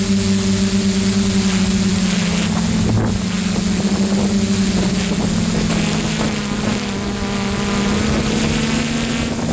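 Hexacopter's six DJI E310 brushless motors and propellers humming steadily at flight throttle, the pitch shifting slightly as the throttle changes, with wind noise on the microphone.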